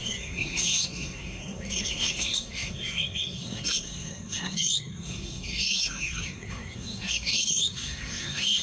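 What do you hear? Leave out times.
A flock of rainbow lorikeets and other lories calling without pause as they feed.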